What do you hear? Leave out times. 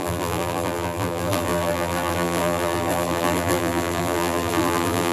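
Brother home sewing machine running steadily, stitching a seam through ironing-board fabric around a mouse pad.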